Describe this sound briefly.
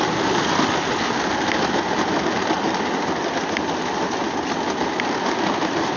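O gauge model trains running on the layout track.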